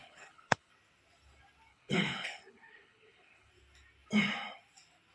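Close handling noise at the fridge compressor's wiring: a loud rustle at the start and a single sharp click about half a second in, then short breathy bursts about every two seconds.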